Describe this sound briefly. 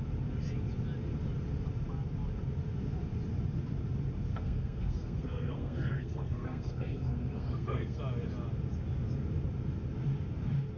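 Steady low running rumble of a moving railway passenger coach, wheels on the track, heard from inside the carriage, with faint passenger voices now and then.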